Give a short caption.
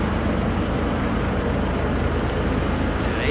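GE ES44AH diesel locomotive leading a freight train and approaching under power: a steady low engine drone that slowly grows louder as the train nears.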